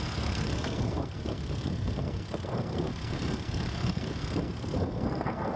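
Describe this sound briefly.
Petrol engine of an AL-Lift Dynamic 1000 vacuum lifter running steadily at an even speed, driving the lifter's vacuum pump.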